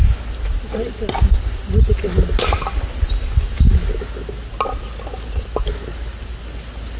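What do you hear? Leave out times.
Small birds chirping over and over.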